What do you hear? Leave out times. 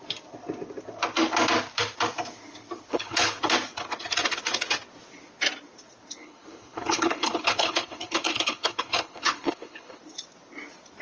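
Hand screwdriver driving small screws through a motherboard into a steel PC case: quiet runs of rapid little clicks and scrapes, coming in about five separate bursts.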